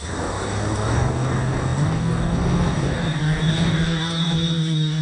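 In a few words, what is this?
quadcopter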